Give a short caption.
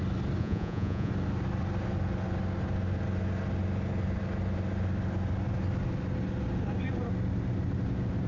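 Steady drone of a vehicle's engine and road noise heard from inside the cabin while driving, a constant low hum.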